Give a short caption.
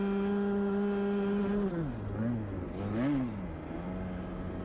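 Rotax Max 125 cc two-stroke kart engine heard onboard at full throttle, holding a steady high pitch on the straights.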